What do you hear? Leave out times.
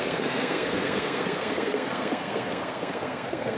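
Gauge 1 live-steam locomotive, a rebuilt Merchant Navy, and its train moving away on the track.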